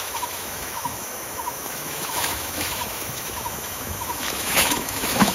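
Forest undergrowth rustling and crackling as an Asian elephant feeds on the leafy branches, with a couple of louder snaps near the end. A faint small double chirp repeats steadily in the background every half-second or so.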